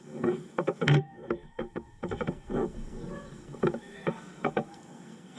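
Sounds of a mini-soccer game on artificial turf: irregular thuds and knocks of the ball being played and players' feet, the loudest about a second in and near the end, with brief voices from the players.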